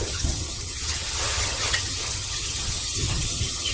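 A metal spoon scoops balut out of its cracked duck-egg shell, with a faint light click about one and a half seconds in, over a steady hiss and low hum.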